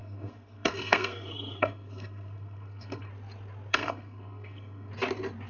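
Steel spoon stirring and fluffing cooked rice in an aluminium pressure cooker, clinking sharply against the pot's side half a dozen times, with soft scraping between the clinks.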